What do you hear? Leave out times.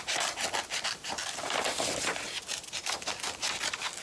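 Colouring in on paper.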